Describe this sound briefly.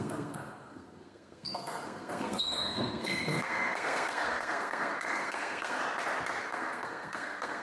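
Table tennis rally.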